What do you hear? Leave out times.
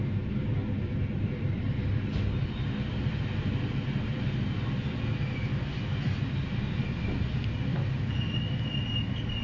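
Steady low rumble of a passenger train rolling in to arrive at a station, heard from inside the carriage.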